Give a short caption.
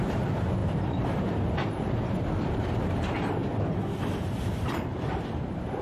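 Container freight train's wagons rolling past close by.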